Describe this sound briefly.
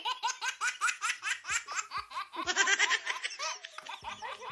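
A baby laughing.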